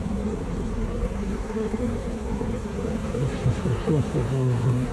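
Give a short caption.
A honey bee swarm buzzing close to the microphone: a dense, continuous hum.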